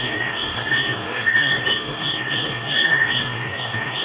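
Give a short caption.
Night-time tropical jungle chorus of insects.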